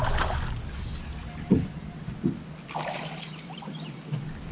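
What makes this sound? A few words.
trolling motor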